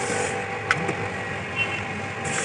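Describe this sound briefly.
Caulking gun squeezing windshield urethane adhesive from its cartridge along the car's windshield frame: a few short clicks from the gun over steady background noise.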